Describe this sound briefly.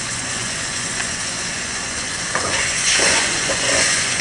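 Onions and tomatoes frying with a steady sizzle in a metal kadai, with a steel ladle clicking and scraping against the pan as it stirs.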